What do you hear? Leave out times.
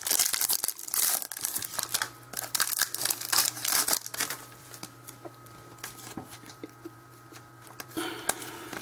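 Crinkling and tearing of a foil trading-card pack wrapper and cards being handled, in bursts of sharp crackles, over a steady low hum.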